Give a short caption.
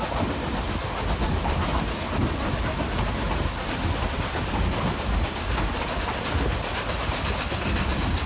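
Steady rumble and rattle of a narrow-gauge steam train's cars rolling along the track, heard from an open-sided car, with occasional clacks of the wheels over rail joints.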